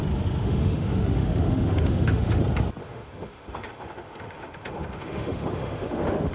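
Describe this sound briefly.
Vehicle engine rumbling steadily with wind buffeting the microphone, heard from an open cart on the move.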